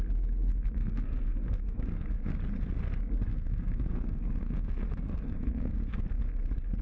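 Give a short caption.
Wind buffeting the microphone: a loud, steady low rumble with no clear engine note.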